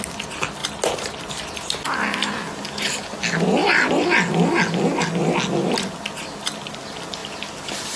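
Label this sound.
cat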